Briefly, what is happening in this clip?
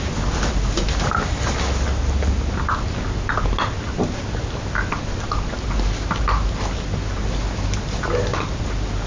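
Seven-week-old Nova Scotia Duck Tolling Retriever puppies moving about in wood shavings and bedding: scattered light clicks, scratches and rustles, with a few short squeaks.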